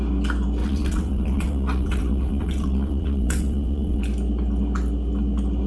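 A person chewing food with the mouth closed: soft, irregular wet mouth clicks and smacks over a steady low hum.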